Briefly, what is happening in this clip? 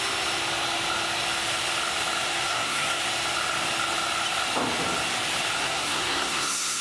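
Power saw running steadily while cutting 2x4 lumber down to six-foot lengths.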